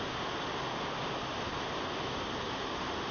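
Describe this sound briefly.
Steady, loud rush of airflow over a camera on the wing of an aerobatic biplane in flight, with the engine and propeller droning under it.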